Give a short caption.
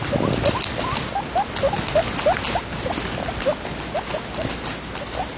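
Guinea pigs chewing lettuce.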